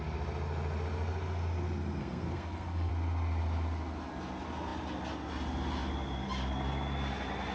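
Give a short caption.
Diesel tractor-trailer engine pulling a loaded flatbed.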